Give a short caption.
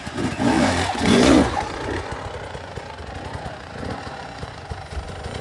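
Enduro motorcycle engine revving.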